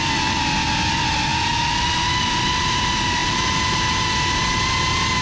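Geprc FPV quadcopter's motors and propellers whining at a steady high pitch in cruising flight, over a rough low noise.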